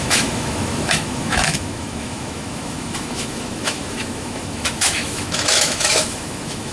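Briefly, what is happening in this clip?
Small metal parts clinking and knocking.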